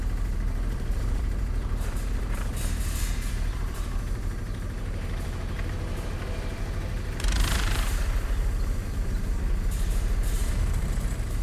Friedelstr., Neukölln, Berlin - wastewater pump rattling
Berlin Friedelstr., construction site, wastewater pump, rattling gear
(Sony PCM D50, DPA4060)